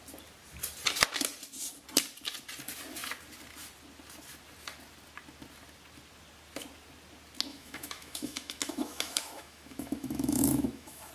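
A sheet of origami paper being folded in half and creased by hand: scattered crisp crinkles and taps as fingers press and run along the fold, with a longer, louder rustle of the paper about nine and a half seconds in.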